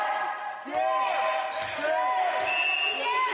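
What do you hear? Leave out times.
Sounds of a basketball game in a sports hall: many short squeaks of players' shoes on the court, with the ball bouncing.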